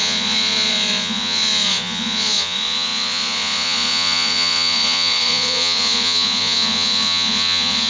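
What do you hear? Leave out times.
Handheld high-speed rotary tool running with a steady high whine while its abrasive wheel grinds a steel screw and threaded rod.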